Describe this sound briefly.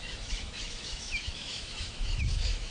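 Outdoor birdsong by a pond.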